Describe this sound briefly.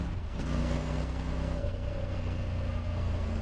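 Triumph Tiger 850 Sport's inline three-cylinder engine pulling through the gears under way.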